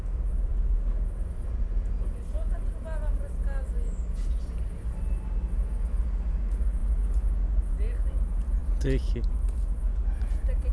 Pershotravnevyi district, Chernivtsi, Chernivets'ka oblast, Ukraine - At the edge of the city